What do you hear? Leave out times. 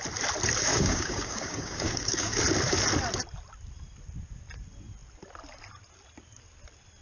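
Rushing, splashing water of a shallow river riffle around a kayak's hull.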